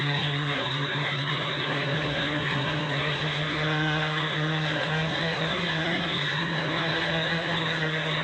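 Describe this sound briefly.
Electric motors and propellers of a small multirotor drone buzzing loudly, heard on board.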